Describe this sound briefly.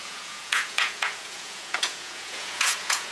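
Cleaver chopping and splitting bamboo: many sharp, irregular knocks, sometimes in quick pairs or triplets, over a steady background hum.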